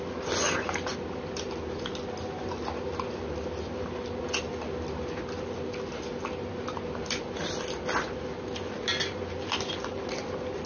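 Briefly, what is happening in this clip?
Two people eating roti and chicken curry with their hands: scattered, faint chewing and mouth sounds, with small clicks of fingers tearing roti against steel plates, over a faint steady hum.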